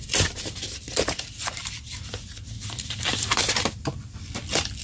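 Small cardboard box being pried open by hand: scratchy tearing and crinkling of cardboard and paper, broken by several sharp snaps as the flap and seal give way.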